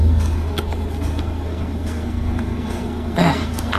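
Utility vehicle engine idling with a low hum that fades over the first half second and then runs on softly. A brief rasping sound comes about three and a half seconds in, followed by a few light knocks near the end.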